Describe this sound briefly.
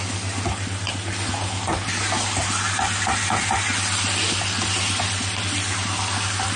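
Chicken pieces sizzling as they fry in masala in a black kadai, while a flat spatula stirs and scrapes the pan with scattered knocks against the metal.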